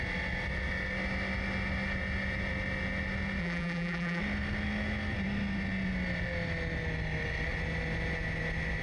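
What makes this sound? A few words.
motorcycle engine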